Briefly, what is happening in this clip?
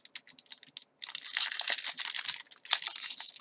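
Foil trading-card booster pack wrapper crinkling and crackling as it is pulled and torn open by hand. A few light ticks come first.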